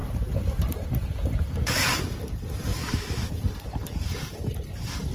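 Fire burning in a small fire pit, with scattered crackles and a short hissing rush about one and a half seconds in, over a low rumble of wind on the microphone.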